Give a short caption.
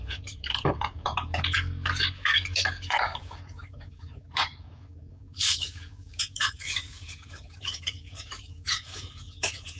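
Cardboard box and plastic wrapping handled close up as a plastic phone screen enlarger is unboxed.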